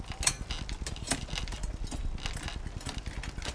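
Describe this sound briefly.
Road bike drivetrain turned by hand on a workstand: the chain running over a Shimano 105 11-speed setup with an 11-40 cassette and the derailleur jockey wheels.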